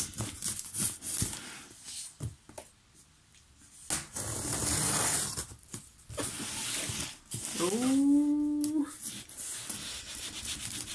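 Kitchen knife slicing and scraping through packing tape on a cardboard box, with cardboard rubbing and tape tearing in irregular strokes. A short pitched sound rises and then holds for about a second, about eight seconds in.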